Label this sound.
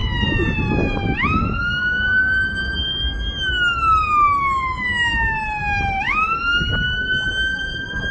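siren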